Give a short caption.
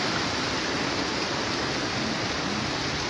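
Floodwater from an overflowing creek rushing across a road, a steady, even rushing noise.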